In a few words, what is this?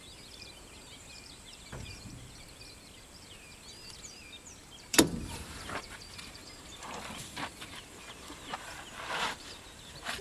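elephant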